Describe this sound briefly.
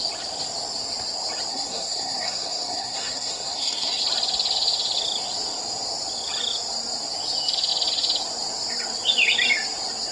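Steady high-pitched insect drone.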